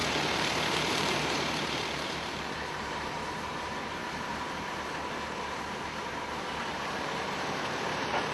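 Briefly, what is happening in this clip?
Fire engine's diesel engine running steadily at idle.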